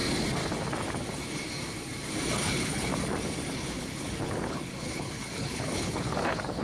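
Diesel passenger train running along the track, heard from a seat by an open window: a steady rumble of engine and wheels mixed with wind noise, easing slightly near the end.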